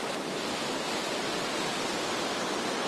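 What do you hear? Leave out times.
Black Sea surf breaking and washing over the sandy shallows: a steady rushing wash that swells and eases gently as each wave comes in.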